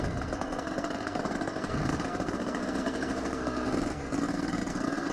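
Yamaha YZ250 two-stroke dirt bike engine running under throttle while riding, the engine note dropping and picking back up about two seconds in and again about four seconds in as the throttle is eased off and reopened.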